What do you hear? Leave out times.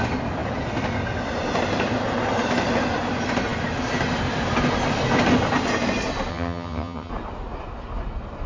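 Double-stack intermodal freight train's well cars rolling steadily past on the rails.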